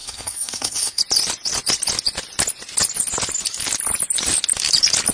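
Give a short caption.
Small plastic LEGO bricks clicking and clattering as pieces are handled on a tabletop and snapped together.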